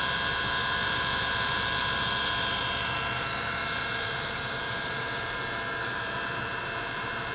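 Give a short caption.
Small liquid-circulation pump running steadily, pushing bubbly water through a tank driven by an ultrasonic transducer. It makes a steady hum and hiss with several held high tones.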